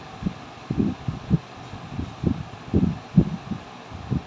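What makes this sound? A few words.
handling noise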